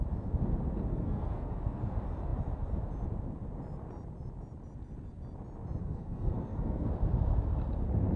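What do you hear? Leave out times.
Wind buffeting the microphone of a camera in flight under a paraglider.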